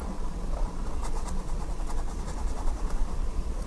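A felt-tip marker scratching on paper in quick back-and-forth strokes, colouring in a small box on a printed savings tracker.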